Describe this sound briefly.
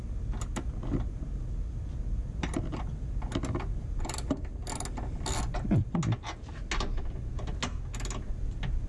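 Hand ratchet wrench clicking in short runs of rapid clicks as it is swung back and forth on a bolt, the pawl ratcheting on each return stroke.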